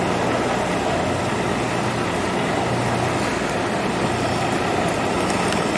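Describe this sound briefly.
A steady low engine hum, even and unchanging, with wind and the wash of choppy harbour water.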